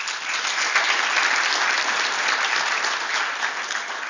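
Audience applauding, starting suddenly and holding steady, then thinning out near the end.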